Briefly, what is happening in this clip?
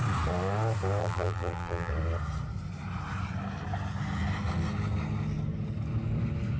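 Drift cars on track, their engines revving up and down again and again as they slide past, with tyres skidding.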